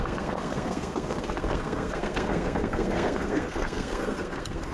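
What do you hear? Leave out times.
Mountain bike riding down a rocky trail: tyres rolling over loose stones and the bike rattling with many small knocks.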